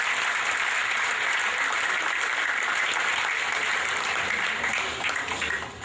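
Audience applauding, with many hands clapping at once. Near the end it thins to a few separate claps and dies away.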